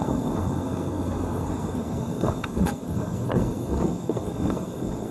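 Steady road noise of a car being driven, with a few sharp knocks, the loudest nearly three and a half seconds in.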